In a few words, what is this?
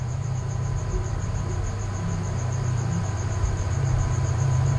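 background hum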